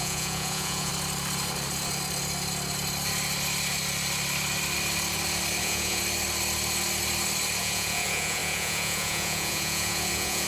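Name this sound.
motorcycle engine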